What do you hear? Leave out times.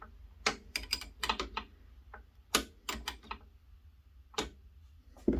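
Small ratchet wrench clicking in quick runs with short pauses as nuts and hydraulic hose fittings are tightened.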